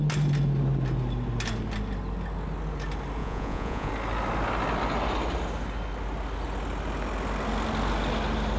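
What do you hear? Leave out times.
A sport motorcycle's engine revving as it rides past close by.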